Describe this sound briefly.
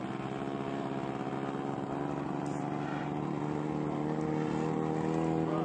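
Radio-controlled model aircraft engine running loud and steady, its pitch creeping slowly upward.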